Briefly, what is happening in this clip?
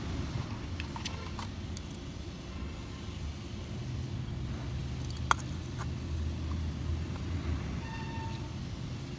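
A steady low rumble, like a motor or traffic, runs throughout, with a few sharp clicks scattered through it.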